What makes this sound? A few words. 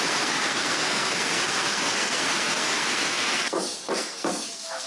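surf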